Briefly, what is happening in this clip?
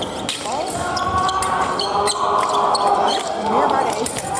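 Fencers' quick footwork on the piste, with short thuds of stamping and landing feet and scattered sharp clicks, over voices echoing in a large hall.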